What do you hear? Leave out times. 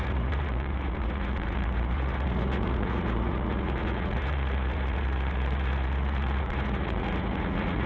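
Suzuki SX4's four-cylinder engine breathing through a K&N Apollo cold-air intake, heard from inside the cabin while cruising, over steady road and tyre noise.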